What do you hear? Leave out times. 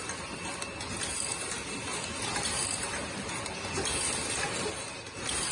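Double-wall paper cup forming machine running: a steady, dense mechanical clatter of many rapid clicks and knocks.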